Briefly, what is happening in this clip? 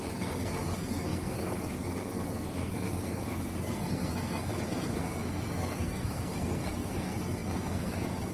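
Steady, unbroken engine and rotor noise of an aircraft.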